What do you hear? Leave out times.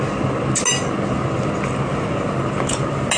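Metal fork clinking against a ceramic bowl a few times while noodles are scooped up.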